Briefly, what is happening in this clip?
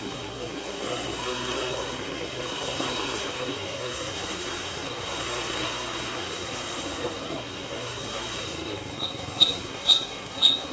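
Motor scooter running through city traffic, its engine pitch rising and falling as it speeds up and slows down.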